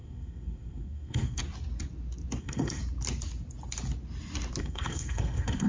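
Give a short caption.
Scattered light clicks and taps of a plastic squeegee and fingertips on a cutting mat and a rhinestone template, at an uneven pace like slow typing.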